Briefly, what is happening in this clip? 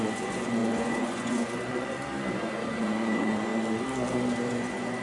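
Sanitaire SC899 commercial upright vacuum running on carpet, with a steady high whine over the motor's hum.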